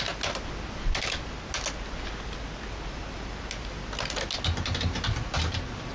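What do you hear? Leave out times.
Computer keyboard typing, faint, in four short bursts of rapid key clicks separated by pauses.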